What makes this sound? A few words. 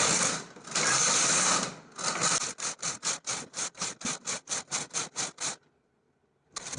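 knitting machine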